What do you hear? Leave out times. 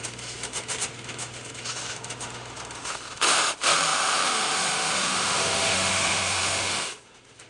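Half-horsepower furnace blower motor driving a LEGO gear train starts running suddenly after a few faint clicks, with a steady hum and gear whir.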